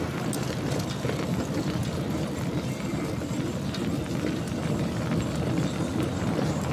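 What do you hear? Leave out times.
Wind rushing over a handlebar-mounted camera's microphone, with road-bike tyres rolling on asphalt.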